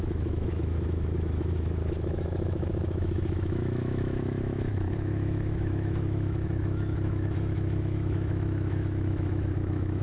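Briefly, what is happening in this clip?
A Honda Tiger motorcycle's single-cylinder four-stroke engine running steadily under way, heard from the rider's seat.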